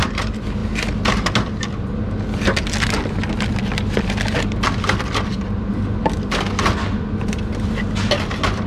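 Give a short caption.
Starbucks iced coffee drinks being stocked onto the shelves of a store drinks fridge: frequent irregular knocks and taps as containers are set down and pushed into place, over a steady low hum.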